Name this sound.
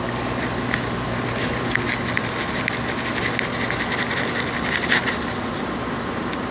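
outdoor ambience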